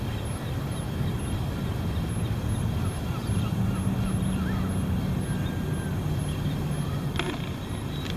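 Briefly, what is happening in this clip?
Shoreline ambience.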